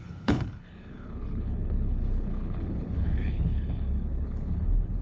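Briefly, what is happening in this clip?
Steady low rumble.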